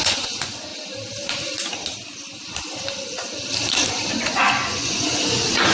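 Fenugreek seeds frying in hot oil: a steady sizzle with scattered crackles and pops, and a louder burst of noise near the end.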